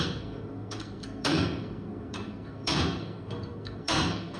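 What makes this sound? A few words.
hammer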